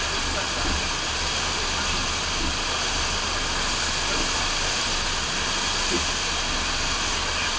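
Steady rush of water from a FlowRider sheet-wave machine, pumped water pouring up and over the wave surface, with a low rumble underneath.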